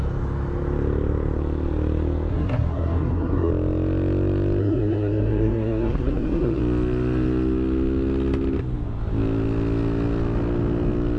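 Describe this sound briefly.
Motorcycle engine accelerating through the gears.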